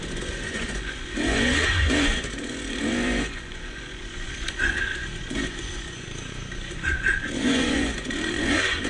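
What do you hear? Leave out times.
Dirt bike engine heard from on board, revving up and falling back again and again as it is ridden over a rough trail, with the odd knock.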